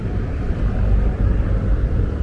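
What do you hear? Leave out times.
Road traffic on a busy city street: cars running past in a steady low rumble.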